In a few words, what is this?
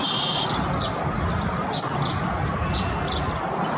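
songbird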